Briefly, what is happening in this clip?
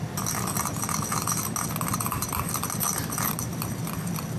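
Small metal wire whisk stirring water in a glass bowl.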